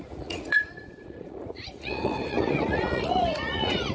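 A metal baseball bat pings sharply as it hits a pitched ball, its ring fading within about a second. About two seconds in, spectators start shouting and cheering.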